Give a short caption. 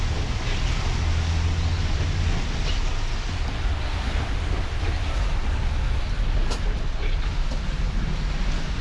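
Inside a moving coach bus in heavy rain: a steady low engine and road rumble under an even hiss of tyres on the flooded road and rain on the windscreen.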